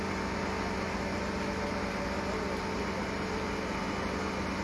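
Recovery crane's engine running steadily at a constant speed, a continuous even drone with a steady hum.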